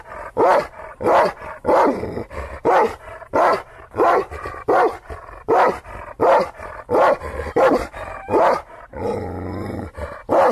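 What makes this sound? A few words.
dog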